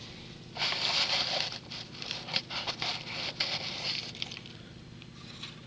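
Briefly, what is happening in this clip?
A kitten nosing and rubbing against a camera on the carpet.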